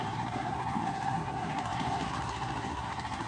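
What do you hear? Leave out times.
A motor running steadily at an even pace for a mini toy tractor, with a fast regular pulsing and no change in speed.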